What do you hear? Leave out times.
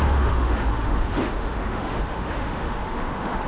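Traffic on a wet city street: a steady low rumble with vehicles swelling past.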